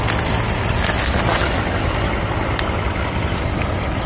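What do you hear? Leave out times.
Open-air ambience with a steady high insect drone over a low rumble, broken by a few sharp clicks.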